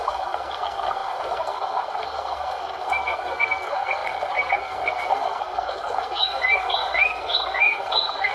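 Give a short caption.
Steady rush of a flowing stream, with short runs of four or five quick high chirps repeating several times.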